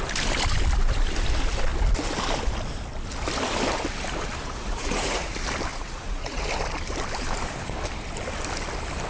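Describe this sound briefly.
Wind gusting over the microphone with a deep rumble, along with water washing at the riverbank.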